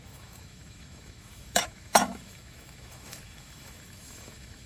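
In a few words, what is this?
bread on board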